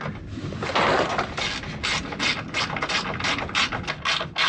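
Icon 1/4-inch drive ratchet clicking quickly, about five clicks a second from about a second in, as it runs 8mm bolts down on the fuel filter.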